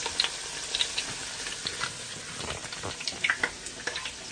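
Egg rolls frying in a pan of hot oil: a steady sizzle with scattered crackling pops.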